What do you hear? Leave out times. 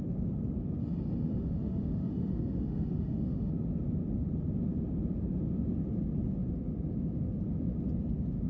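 Steady rumble of an Airbus A320-family jet's engines at low taxi thrust, heard from inside the passenger cabin.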